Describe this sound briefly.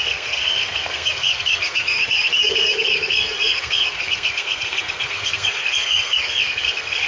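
A large number of birds calling together, a dense chatter of rapid high chirps that swells and fades.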